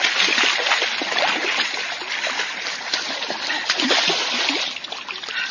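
A hooked fish splashing at the water's surface on a short line, with irregular spatters of water.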